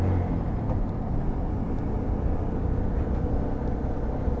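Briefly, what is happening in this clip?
Motorcycle engine running while riding over rough, uneven cast-concrete road, with a steady low rumble of road and wind noise.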